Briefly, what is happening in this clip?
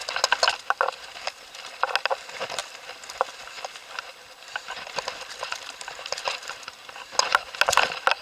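Mountain bike and its mounted camera rattling and clattering over a bumpy dirt trail.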